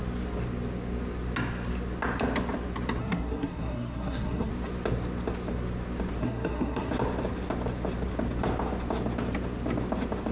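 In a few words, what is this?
screwdriver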